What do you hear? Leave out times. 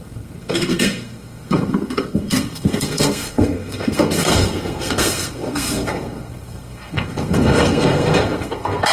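Kitchen handling noises: irregular knocks, clatter and rustling as things are moved about.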